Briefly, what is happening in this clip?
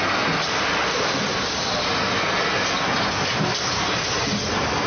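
Vertical form-fill-seal packing machine running: steady, dense mechanical noise with scattered clicks.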